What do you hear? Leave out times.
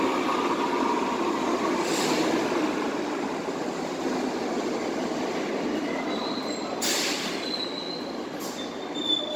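New York City Subway 6 train pulling into an underground station, its steel wheels rumbling along the rails as it slows.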